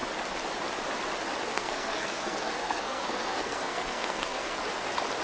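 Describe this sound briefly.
Steady rain falling, an even unbroken hiss.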